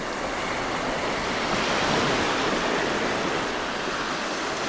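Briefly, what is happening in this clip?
Gentle sea waves breaking on the shore.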